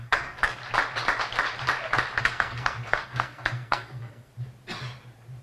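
Audience applauding, many hands clapping at once; the applause dies away about three and a half seconds in.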